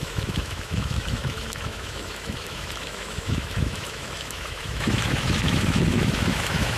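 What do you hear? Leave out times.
A pan of broth bubbling and sizzling over an open wood fire, with irregular low rumbles underneath.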